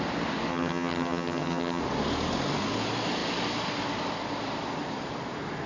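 Motor vehicle engines running on the road: a steady engine and traffic noise with no sharp knocks or horn blasts.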